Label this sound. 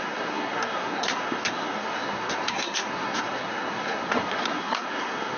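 handled gear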